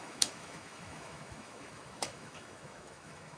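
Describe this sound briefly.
Small pruning scissors snipping twigs and leaf sprigs off a Streblus asper bonsai: about five short, sharp clicks at uneven intervals.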